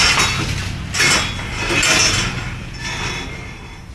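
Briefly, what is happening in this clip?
A bundle of PVC-insulated electrical wires rustling and scraping as it is gathered and pulled through the hands, with a few sharp knocks and clicks.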